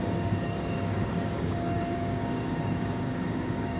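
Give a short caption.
Military transport helicopter's turbines and rotor heard from inside the cabin: a loud, steady drone with a few fixed whining tones.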